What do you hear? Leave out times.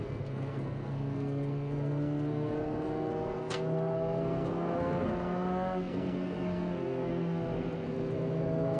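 A Mazda MX-5 NC's 2.5-litre engine heard from inside the cabin while it is driven hard on a race track. The engine note climbs in pitch under acceleration and drops back several times, at gear changes and lifts for corners.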